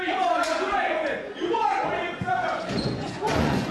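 Indistinct voices talking in a large hall, with a few thuds of bodies hitting the wrestling ring's canvas in the second half, as one wrestler rolls the other up.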